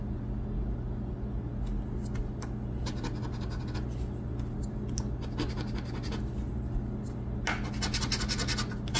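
A metal coin scraping the scratch-off coating on a paper lottery ticket: light, scattered strokes at first, then a fast run of louder rubbing strokes in the last couple of seconds, over a steady low hum.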